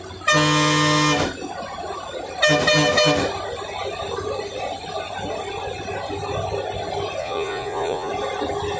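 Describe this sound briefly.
A bus horn honks over the steady running noise of the bus climbing a ghat road.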